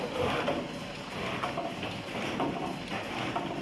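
Automatic soap cartoning machine running, a steady mechanical clatter of repeated clicks and clacks from its moving parts.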